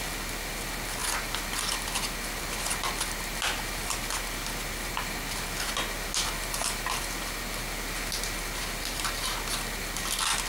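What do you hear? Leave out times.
Origami paper rustling and crinkling in the hands, with scattered small dry clicks and crackles as folded paper units of a modular kusudama are fitted together.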